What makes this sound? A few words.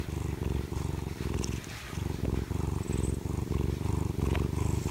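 cat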